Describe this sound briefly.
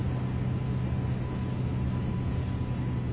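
Coach engine running steadily on the highway, heard from inside the driver's cab.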